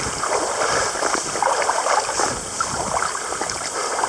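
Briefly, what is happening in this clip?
Water sloshing and splashing around waders as a person wades through flooded marsh, in an uneven rhythm.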